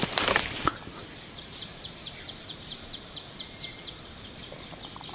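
About a second of crackling handling noise on the microphone. It breaks off suddenly, leaving faint forest background with small birds calling: a quick run of high ticks, about three a second, with a few short down-slurred notes.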